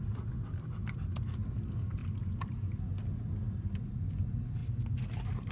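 Steady low rumble with scattered small clicks and taps from a dog stepping over beach pebbles and nosing at a food packet; the taps come more thickly near the end.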